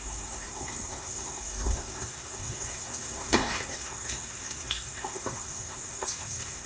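Masala vadas (lentil fritters) deep-frying in hot oil: a steady, quiet sizzle with a few small pops and crackles scattered through it, the batter crisping as it cooks.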